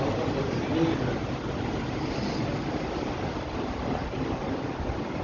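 Steady background hum with an indistinct murmur of voices.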